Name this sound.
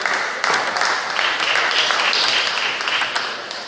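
applause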